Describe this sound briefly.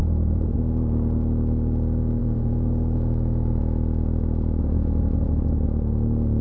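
BMW R1200GS LC Adventure's liquid-cooled boxer twin running on a downhill ride, with a low rumble. Its pitch rises and falls, jumping abruptly several times.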